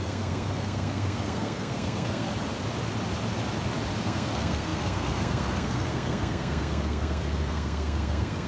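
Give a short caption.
Steady rush of a small mountain stream cascading over rocks.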